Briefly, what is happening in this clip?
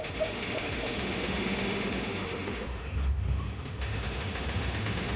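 Small single-cylinder steam engine running on a charcoal-fired boiler, with a loud hiss of steam.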